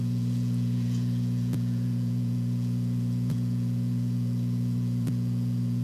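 Steady low electrical-sounding hum made of several held tones, with a faint sharp click about every 1.8 seconds, three times.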